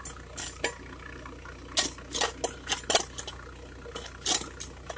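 Suzuki Carry engine idling with a steady low hum through its rebuilt exhaust, under about ten sharp, irregular clicks and knocks.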